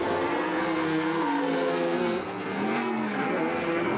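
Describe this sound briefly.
Several short-course off-road race trucks running together around a dirt track, their engines revving up and down through the corners and gear changes, with several engine notes overlapping.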